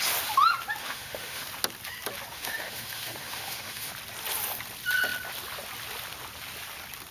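Bare feet running and kicking through a shallow rainwater puddle, splashing and sloshing water, with a few brief shouts and squeals from girls.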